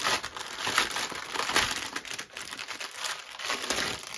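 Clear plastic packaging crinkling and crackling as hands pull a strip of bagged diamond-painting drills out of its cellophane sleeve, dying down near the end.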